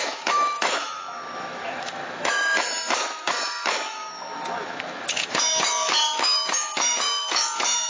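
Quick strings of gunshots, first from a revolver and then a faster string from a lever-action rifle, each hit on the steel plate targets ringing with a clear metallic ding. The ringing fades near the end, when the shooting stops.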